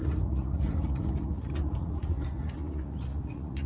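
A few faint metallic clicks from a wrench working a brake caliper's 13 mm bolt, most of them near the end, over a steady low rumble.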